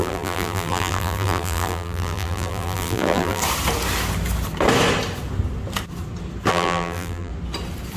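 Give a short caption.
Cardboard packaging being opened by hand: tape slit with a utility knife, corrugated cardboard wrapping pulled and torn back, and boxed parts and plastic bags of fittings handled and set down. Irregular rustling and crinkling broken by sharp knocks, a few of them loud.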